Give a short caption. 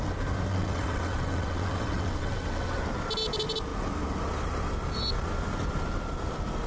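Motorcycle engine running steadily at road speed under heavy rushing wind noise.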